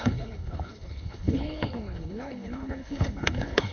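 Several people talking quietly and indistinctly, over a low steady rumble, with a few short clicks or knocks.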